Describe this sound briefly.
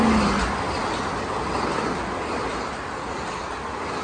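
Metro-North M7A electric multiple-unit train approaching and passing close by.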